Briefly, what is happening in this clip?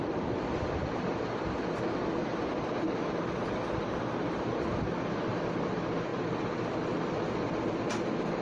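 Steady rushing background noise.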